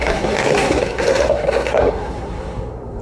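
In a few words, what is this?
plastic bag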